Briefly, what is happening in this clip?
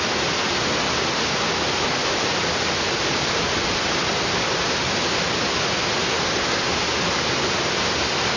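Bandokoro Falls, a 40-metre straight-drop waterfall, pouring down: a loud, steady rush of falling water that never changes in level.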